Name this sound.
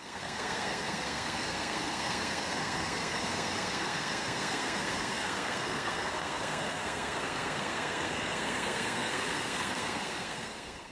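stream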